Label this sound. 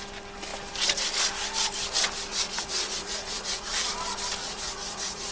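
rubbing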